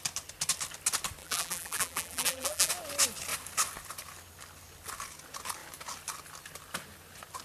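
Horse's hooves clip-clopping at a walk on a paved lane, closely spaced in the first half and thinning out as the horse moves on. A faint short call rises and falls near the middle.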